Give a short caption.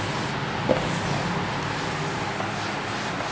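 Whiteboard duster rubbing across the board in wiping strokes, a soft swishing over a steady low room hum.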